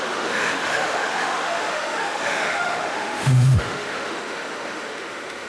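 Studio audience applauding and laughing, the clapping slowly dying away, with a short loud burst about three seconds in.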